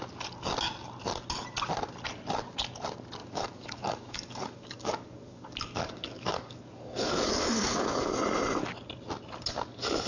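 Close-miked eating: chewing, with many small wet clicks and crunches. About seven seconds in comes a loud slurp of ramen noodles that lasts nearly two seconds.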